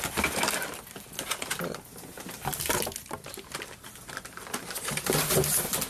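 Stiff clear plastic packaging crinkling and crackling as a blister tray is slid out of a cardboard box and set down, with a few brief squeaks of plastic rubbing, one louder about five and a half seconds in.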